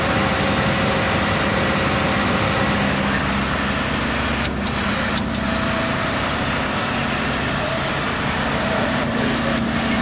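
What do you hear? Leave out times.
A fire truck's diesel engine running steadily.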